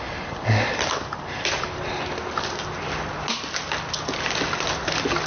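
Dead standing tree trunk creaking and crackling as it is rocked back and forth by hand, with a sharp crack about three and a half seconds in: the wood giving at a weak point but not yet breaking.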